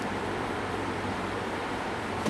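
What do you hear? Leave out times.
Steady background noise with a low, even hum, like a fan or air conditioner running in a small room.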